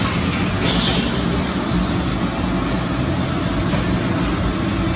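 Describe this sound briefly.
Rotary-table high-frequency plastic welding machine running with a steady hum, with several hisses of air.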